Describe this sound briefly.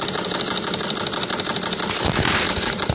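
Small homemade alcohol-fired Stirling hot air engine running steadily, its piston, crank and linkages making a fast, even mechanical clatter.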